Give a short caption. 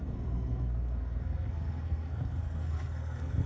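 Ram 3500's 6.7 L Cummins turbo-diesel heard from inside the cab, a loud low drone while slowing with the exhaust brake holding the revs up, with a faint high turbo whistle gliding upward.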